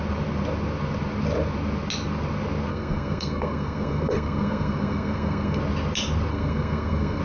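Metal spoon clicking lightly against a glass jar several times as honey is spooned onto sliced ginger and lemon, three of the clicks sharper than the rest, over a steady low hum.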